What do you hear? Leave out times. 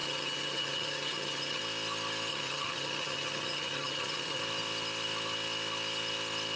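Pressure washer running steadily at one constant speed, its engine and pump humming under a steady spray hiss.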